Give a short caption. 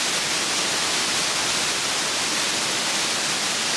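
Trümmelbach Falls, a glacier-fed waterfall inside the mountain, rushing down its rock chute in a loud, steady hiss of water.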